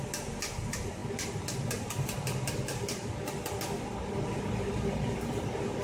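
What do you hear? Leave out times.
A metal spoon tapping a raw egg's shell to crack it.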